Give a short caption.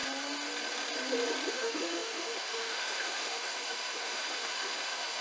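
Milling machine spindle running a twist drill through a metal back plate, a steady machine sound with a hissing cutting noise.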